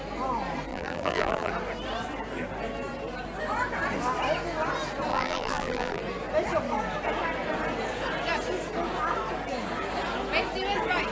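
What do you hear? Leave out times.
Crowd chatter: many voices talking over one another at a steady level, with no single speaker standing out.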